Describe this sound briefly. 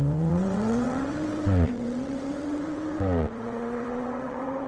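2018 Audi RS4 Avant's 2.9-litre twin-turbo V6 accelerating away through the gears, its exhaust note rising in pitch.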